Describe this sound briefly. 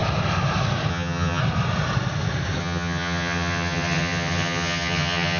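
Boeing P-8A Poseidon's twin CFM56 turbofans running during the landing roll.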